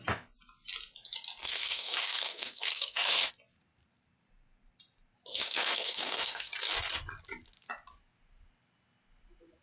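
Foil trading card pack wrapper crinkling and being torn open by hand, in two long crackly stretches, after one short sharp click.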